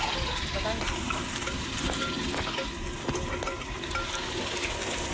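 Meat sizzling in hot oil in a metal cooking pot while a ladle stirs it, with scattered sharp knocks and scrapes of the ladle against the pot.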